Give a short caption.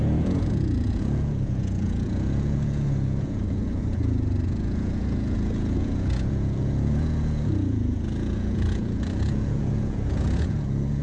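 Kawasaki Brute Force 750 quad's V-twin engine running under load.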